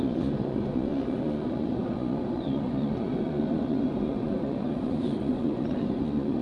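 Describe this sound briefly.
BNSF coal train's freight cars rolling past in a steady rumble.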